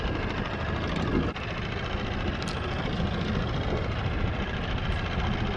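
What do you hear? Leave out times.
Steady low rumble of wind buffeting the microphone on a small open boat at sea, with a few light ticks scattered through it.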